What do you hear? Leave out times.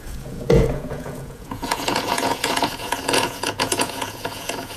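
A Horotec crystal press fitting the green-tinted crystal into a Rolex Milgauss 116400GV case.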